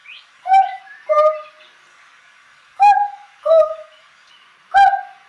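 A young girl imitating a cuckoo in a high voice, calling "ku-ku" three times, each call a higher note followed by a lower one, about two seconds apart.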